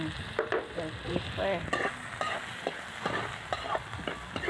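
Sliced carrots, red bell pepper, onion, garlic and ginger sautéing in hot oil in a metal wok, sizzling while being stirred. Irregular clinks and scrapes of the spatula against the pan, several a second.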